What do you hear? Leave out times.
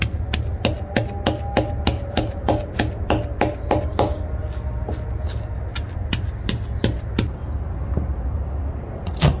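Knife chopping on a cutting board.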